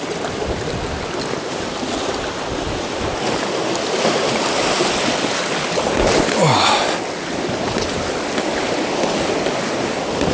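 Sea swell washing over and around shoreline rocks, the foam fizzing; the wash swells to its loudest about six seconds in. A few light knocks sound on top.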